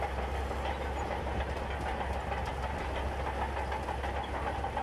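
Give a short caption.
Shantui crawler bulldozer's diesel engine running under load, with its steel tracks clanking as it pushes a heap of sand with the blade.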